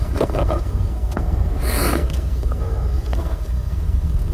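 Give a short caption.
Close-miked chewing and biting of turkey bacon and eggs, wet mouth sounds with irregular crunches, and a few sharp clicks over a steady low rumble.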